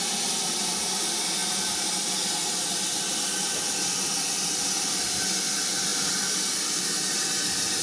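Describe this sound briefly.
Steam locomotive 73050, a BR Standard Class 5, heard close by.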